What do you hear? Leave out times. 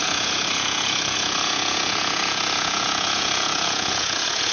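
Corded electric demolition hammer chiselling into a concrete slab: a continuous, rapid, steady hammering.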